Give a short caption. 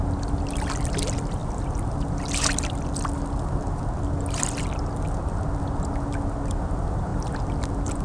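Newport Vessels NK-180S electric kayak motor running at a slow trolling speed.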